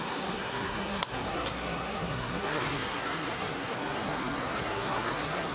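A wok of stir-fry sizzling briefly, then a steady rushing noise as a charcoal brazier is fanned into high flames, with road traffic in the background.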